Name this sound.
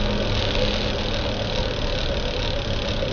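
bicycle wheel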